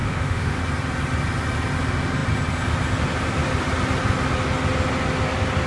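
Wind rumbling steadily on the microphone, with a faint steady hum from the distant HobbyZone Glasair Sportsman RC plane's electric motor and propeller in flight.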